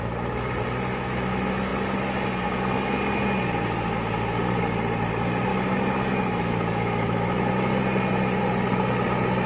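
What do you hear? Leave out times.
JCB backhoe loader's diesel engine running under load as the front bucket pushes soil.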